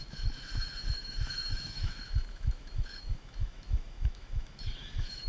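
Daiwa Freams spinning reel cranked steadily while playing a big fish: a rhythmic low thumping about four times a second from the turning handle, with a faint high whine coming and going.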